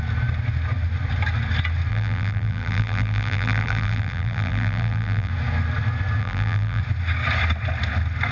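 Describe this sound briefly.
Ford F-150 pickup's engine running at low revs as the truck drives through a shallow stream.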